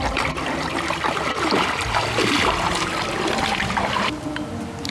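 Sambar deer licking a tree trunk: wet, crackly slurping sounds for about four and a half seconds, stopping near the end.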